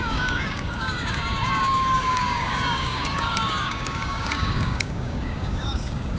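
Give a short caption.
Players and teammates on the sideline of a women's ultimate frisbee game calling and shouting to one another during play, many short overlapping calls over a steady low noise.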